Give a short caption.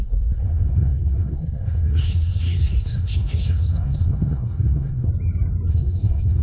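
A steady chorus of insects, two high shrill trills going on without a break.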